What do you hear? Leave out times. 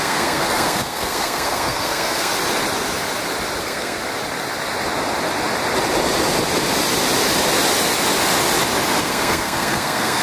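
Ocean surf breaking on rocks and washing up a sandy cove, with wind on the microphone.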